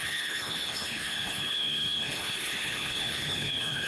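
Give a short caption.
Compact Makita handheld circular saw cutting through a wooden plank: a loud, steady motor whine whose pitch sags and recovers as the blade works through the wood.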